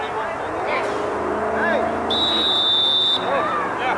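A sports whistle, most likely the referee's, blown once for about a second as one steady shrill tone, over scattered shouting from players and people on the sideline.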